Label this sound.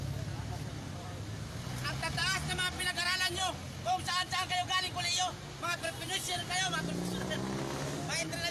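vehicle engine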